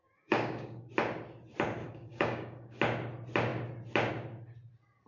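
Chef's knife chopping a carrot on a plastic cutting board: seven sharp, evenly paced knocks a little over half a second apart, over a faint steady low hum.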